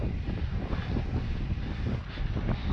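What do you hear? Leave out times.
Mountain bike ridden fast down paved streets: steady wind buffeting on a helmet-mounted camera's microphone and tyre rumble on the asphalt.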